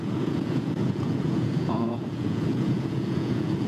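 Bajaj Pulsar 150's single-cylinder engine running steadily at a cruise of about 65 km/h, heard from the saddle with wind and road noise over it. A brief bit of voice comes about halfway.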